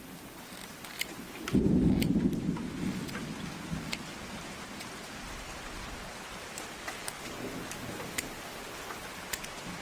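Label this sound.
thunderstorm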